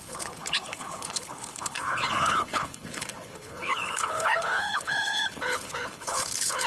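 Helmeted guineafowl calling, a series of short, harsh, steady-pitched calls that bunch up about two thirds of the way through, over scattered sharp clicks and crackles.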